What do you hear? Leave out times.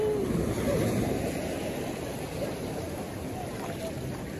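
Small waves washing up the shore and swirling around bare feet at the water's edge, a steady rush of surf.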